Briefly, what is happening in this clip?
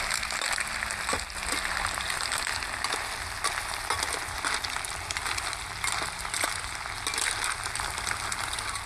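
Rice-field snails and green onion sizzling in a pan over a charcoal stove: a steady hiss with frequent sharp crackles and clicks, and a metal ladle stirring through the shells.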